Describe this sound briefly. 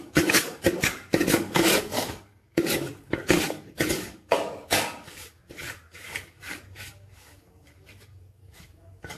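Metal ladle scraping cooked rice out of one aluminium pot and spreading it over another as the top rice layer of a chicken biryani is laid.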